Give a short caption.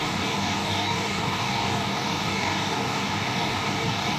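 Steady mechanical hum and hiss with several held tones, unchanging throughout.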